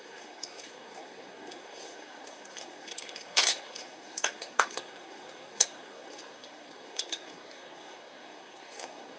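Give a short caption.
Eating utensils clinking and tapping on dishes: chopsticks and a wooden spoon against ceramic bowls and a plastic rice tub, scattered light clicks.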